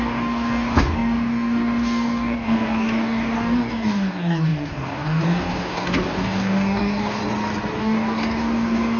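Mack LR garbage truck engine running at a raised, steady speed. Its pitch sags and recovers about halfway through, then drops again near the end as the truck pulls away. A sharp snap comes about half a second in.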